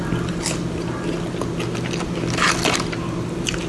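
A person biting and chewing French fries close to the microphone, with a few short soft crunches, the clearest cluster about two and a half seconds in.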